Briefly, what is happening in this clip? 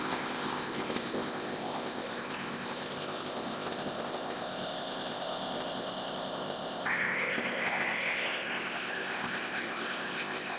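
Shalmala river water rushing and splashing over rock cascades.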